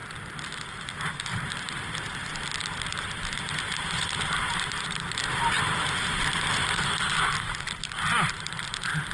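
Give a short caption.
Skis sliding over packed snow.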